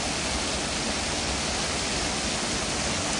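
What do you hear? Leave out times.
Mountain stream rushing over boulders and small cascades, a steady rush of water.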